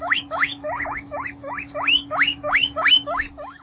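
Young long-haired guinea pig wheeking: a quick run of short squeaks, each sliding upward in pitch, about four a second, growing fainter and stopping near the end.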